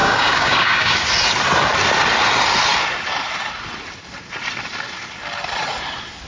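Skis sliding through snow as a skier passes close by: a rushing hiss that swells over the first few seconds, then fades with a few smaller scrapes.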